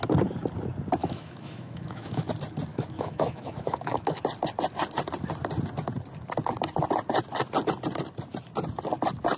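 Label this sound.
mortar scraping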